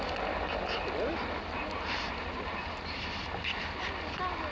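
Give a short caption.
Snow swishing and crunching as a dog plows and burrows through deep powder, with short bursts of hiss as she pushes through. A steady low wind rumble sits on the microphone underneath.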